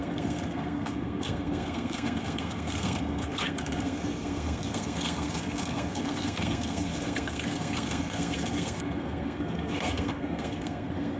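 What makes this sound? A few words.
knife chopping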